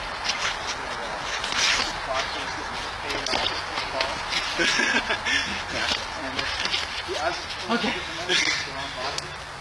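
Several sharp hand slaps from two people sparring in play, the loudest near the end, with short bursts of laughter in between.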